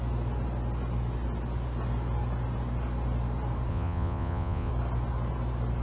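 Steady low electrical hum and hiss of room noise, with a faint high-pitched chirp pulsing on and off at an even rapid rate throughout.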